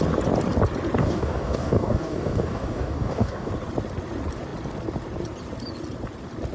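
Wind rumbling on the microphone of a camera moving along a rough dirt track, with scattered knocks. It fades gradually toward the end.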